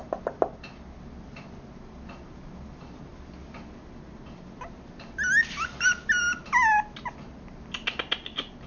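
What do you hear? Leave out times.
Young puppy, about six weeks old, whimpering.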